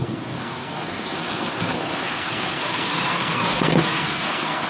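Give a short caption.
Automatic car wash heard from inside the car.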